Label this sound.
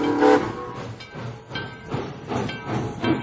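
steam locomotive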